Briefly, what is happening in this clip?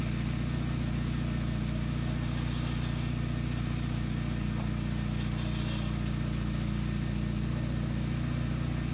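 Sino Star S9 touchless car wash machine running with a steady low mechanical hum from its motor and pump as the gantry works over the car.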